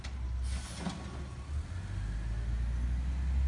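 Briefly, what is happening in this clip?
Diesel automated side-loader garbage truck at work.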